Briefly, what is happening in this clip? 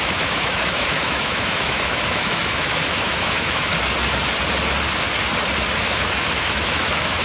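Water pouring steadily down a small rocky waterfall and splashing into the pool below, a constant rushing hiss.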